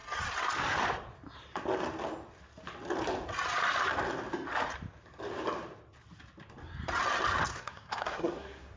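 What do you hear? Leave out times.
Shovelling wet manure and bedding off a barn floor.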